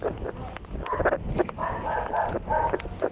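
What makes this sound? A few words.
dog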